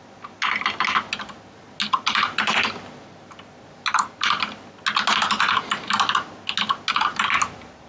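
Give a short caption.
Typing on a computer keyboard.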